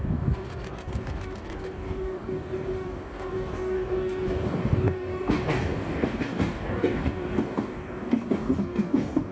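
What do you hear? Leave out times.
DE10 diesel-hydraulic locomotive passing with a steady engine hum.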